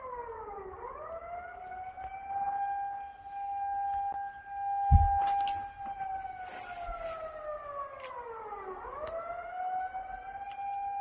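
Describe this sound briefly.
Outdoor civil-defence warning siren sounding, a high-pitched alarm like a tsunami warning.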